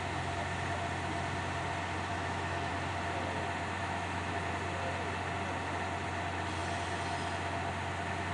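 Diesel railcar engine running with a steady, unchanging hum as the railcar pulls slowly out.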